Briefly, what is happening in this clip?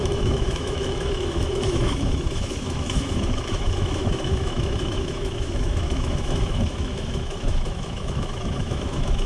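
Husqvarna TE300 two-stroke single-cylinder enduro motorcycle engine running at a fairly steady pitch while the bike rides over a rocky trail, with a few sharp knocks.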